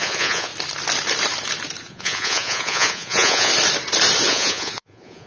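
Thin plastic piping bag crinkling and rustling in uneven bursts as it is filled with whipped cream and squeezed. The sound stops abruptly about five seconds in.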